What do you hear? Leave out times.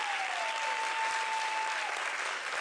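Audience applauding steadily.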